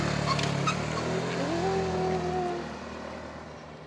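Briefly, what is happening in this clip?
Motorcycle engine pulling away and riding off, fading steadily as it moves into the distance.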